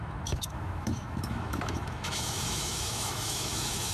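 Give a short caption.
A few sharp clicks.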